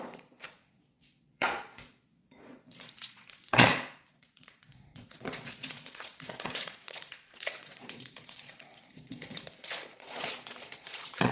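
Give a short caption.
Crinkling and rustling of wrapping material being handled, with a sharp knock now and then.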